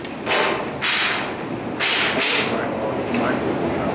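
Carousel slide projector clacking as slides are changed: four sharp clacks, the last two close together.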